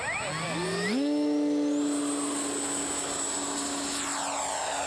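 Electric RC model plane motor throttling up, its pitch rising in steps over the first second and then holding at a steady high whine. A rushing noise joins about four seconds in.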